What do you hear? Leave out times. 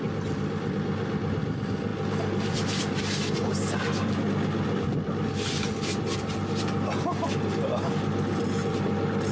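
Evinrude outboard motor idling with a steady low hum.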